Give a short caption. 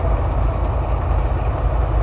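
Diesel-hauled train passing.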